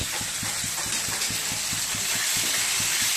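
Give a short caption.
Sliced onions and tomatoes sizzling in hot oil in a metal kadhai with a steady hiss. A steel ladle stirs them, giving scattered scrapes and clinks against the pan.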